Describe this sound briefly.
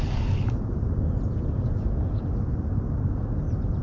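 Steady low rumble of wind and water around a small boat.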